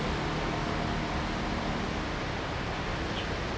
On the bank, Sound of the waves, Birds singing
Zoom H2n MS+XY
Pingtung County, Taiwan, 2 November 2014, ~08:00